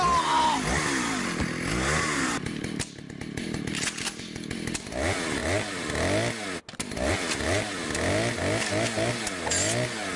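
Chainsaw engine revving up and down over and over, about two revs a second in the second half, with a brief break about seven seconds in.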